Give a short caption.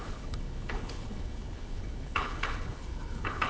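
Light handling clicks, scrapes and rustles as plastic-gloved hands press a glued wooden padeye cup into its hole in a wood-strip kayak deck. A handful of short, scattered clicks.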